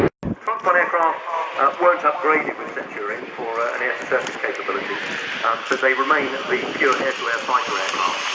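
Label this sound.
jet aircraft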